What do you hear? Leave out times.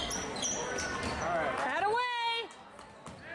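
Gym sounds of a basketball game in play: a ball dribbling and bouncing on the hardwood court under a constant hubbub of spectator voices in a large hall.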